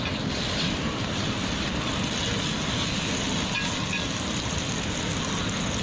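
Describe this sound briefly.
Sausages sizzling in oil in a cast-iron skillet over a gas camp stove, with a steady rushing noise underneath.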